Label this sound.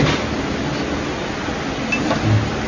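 shop machine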